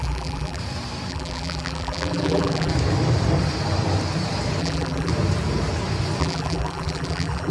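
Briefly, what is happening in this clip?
Artificial rain from an aviary misting system pattering steadily on an umbrella and stone paving.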